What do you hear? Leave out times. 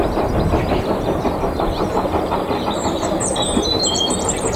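GWR Modified Hall 4-6-0 steam locomotive 6990 working a train.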